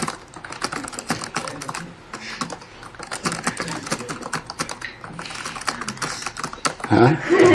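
Computer keyboard being typed on: a quick, irregular run of keystroke clicks, with a short spoken "huh?" near the end.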